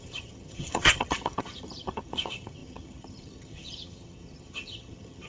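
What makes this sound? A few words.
bird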